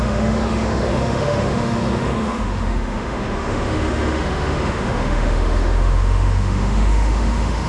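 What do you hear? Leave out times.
Volvo VNL860 semi truck's diesel engine heard from inside the cab, a heavy low drone as the truck pulls away and picks up speed, swelling and easing in several waves as it works up through the gears.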